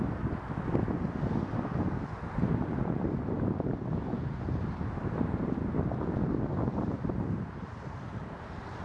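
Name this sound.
wind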